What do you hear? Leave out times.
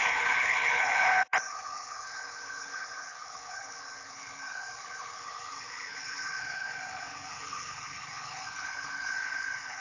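Handheld electric plunge router running at full speed, its bit cutting a row of round bead shapes into a wooden bed panel, a steady high-pitched whine.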